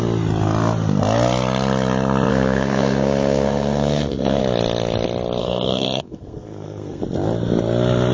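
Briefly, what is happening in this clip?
Motocross bike engine revving as it is ridden through a dirt corner. The pitch rises on each acceleration and falls away when the throttle closes, several times over.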